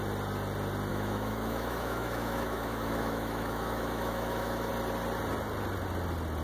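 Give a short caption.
Kohler Magnum 20 engine on a Simplicity garden tractor running.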